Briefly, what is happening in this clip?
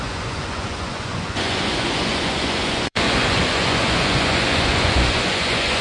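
Rushing water of a rain-swollen stream running high and fast, a steady wash of noise.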